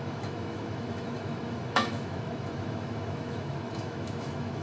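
A steel ladle knocking sharply once against steel cookware while food is spooned from a kadai into a steel bowl, with a few faint clinks around it over a steady background noise.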